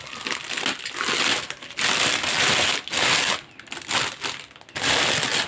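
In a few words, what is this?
cellophane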